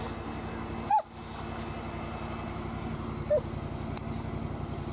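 Engine of a side-by-side UTV fitted with snow tracks running steadily while it works through deep snow. A dog gives a short high yip about a second in and a fainter one a couple of seconds later.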